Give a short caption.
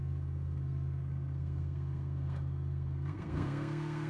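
Cammed 5.3-litre V8 of a Chevrolet Silverado pickup heard from inside the cab, running steadily at highway cruise.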